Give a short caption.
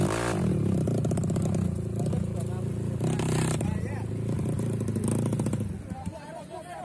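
Dirt bike engine revving hard under load as it climbs a steep hill.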